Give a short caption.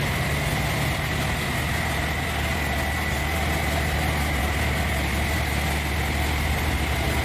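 An engine running steadily at a constant speed.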